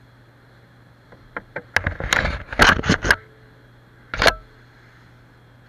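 Handling noise right at the microphone: a nylon backpack and its straps brushing and knocking against the helmet camera in a quick run of rustles and thumps, then one more knock about a second later. A faint steady low hum sits underneath.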